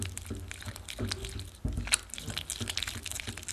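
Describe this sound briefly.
Spatula stirring and scraping soft creamed butter and beaten egg around a mixing bowl.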